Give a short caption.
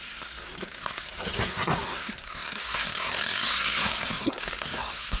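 Electric mountain bike climbing a steep trail through dry leaf litter: tyres crunching and rustling through the leaves, with sharp mechanical clicks and rattles from the bike.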